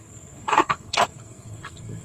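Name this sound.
fishing tackle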